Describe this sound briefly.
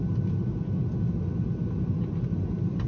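Low, steady rumble of a vehicle in motion, heard from on board.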